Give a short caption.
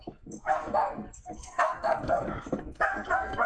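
A house rattling and rumbling as it shakes in an earthquake.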